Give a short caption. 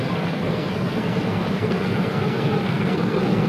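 Twin Allison V-12 piston engines of a Lockheed P-38 Lightning running on the ground at idle and taxi power, a steady engine drone.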